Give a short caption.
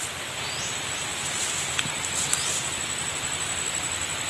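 Outdoor undergrowth ambience.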